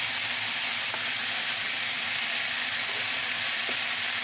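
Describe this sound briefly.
Ground pork, onion and tomato sizzling steadily in a frying pan, with a faint tick now and then.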